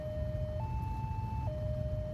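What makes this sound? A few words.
level crossing alarm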